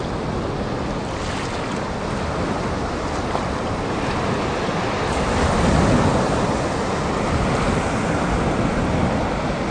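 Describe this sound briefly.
Sea waves breaking and washing up a beach.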